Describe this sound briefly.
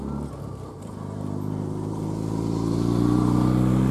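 An engine running steadily nearby.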